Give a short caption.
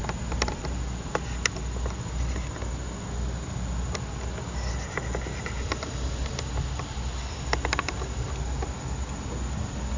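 Insects shrilling in a steady high-pitched chorus over a low outdoor rumble.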